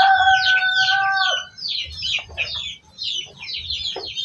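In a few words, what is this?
rooster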